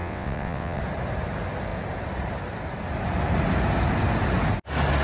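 A steady rushing noise with no clear source, growing louder about two and a half seconds in. It cuts out for an instant near the end, and a low hum joins it afterwards.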